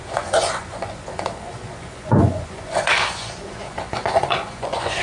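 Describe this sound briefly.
Pages of a coloring book being handled and turned over: a series of short paper rustles and flaps.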